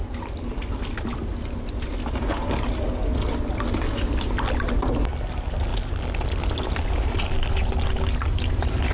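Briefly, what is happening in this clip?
Water sloshing and splashing over a steady low rumble.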